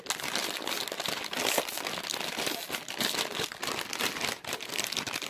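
Plastic snack bag of Oing seafood-flavour puffs crinkling and crackling loudly as it is squeezed and pulled to tear it open. The bag will not open.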